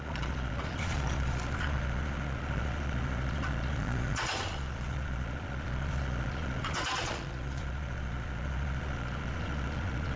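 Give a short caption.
Diesel engine of a Doosan DX55W wheeled excavator running steadily as the arm and hydraulic breaker are moved into place over concrete slabs. About ten short, sharp noises come at irregular intervals, most of them in the first two-thirds.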